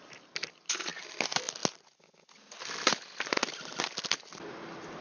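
A stiff translucent plastic sheet crinkling and crackling as hands slide and flex it over a book cover, in two spells with a brief pause between.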